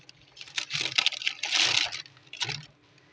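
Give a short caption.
Bursts of rustling and crinkling as plastic bags and the phone are handled inside a refrigerator.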